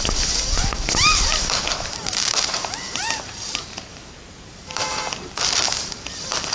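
Fireworks bursting in the distance: a string of sharp bangs at uneven intervals, over a low rumble in the first couple of seconds. Short chirping pitch glides come between the bangs, about a second in and again near the middle, with a lull before the last few bangs.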